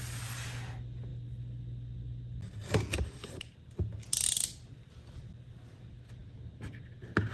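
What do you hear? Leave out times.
Cardboard figure box and clear plastic blister tray being handled: the flap opened and the tray slid out, giving scattered rustles, scrapes and light clicks.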